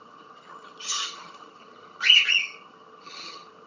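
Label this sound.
cockatiel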